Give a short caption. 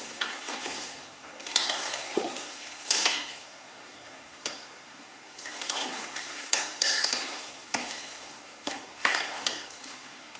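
Bare hands kneading and turning raw halved coots with spices and chopped onion in a stainless steel pot: irregular wet squelching and slapping of meat.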